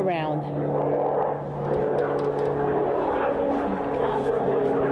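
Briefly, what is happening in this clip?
Propeller aircraft flying overhead, a steady drone of several held tones.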